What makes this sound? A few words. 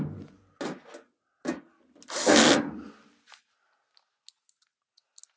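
cordless drill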